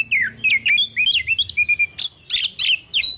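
Oriental magpie-robin (kacer) singing loudly: a rapid run of sharp whistled notes, quick up-and-down slurs and chattery phrases that breaks off shortly before the end.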